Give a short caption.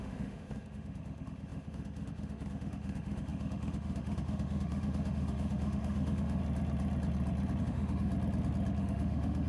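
Buell XB12R Firebolt's 1203 cc 45-degree V-twin idling steadily.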